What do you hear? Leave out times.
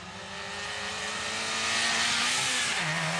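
Fiat Seicento rally car's engine running hard at high revs as it approaches, passes close by and drives off at speed.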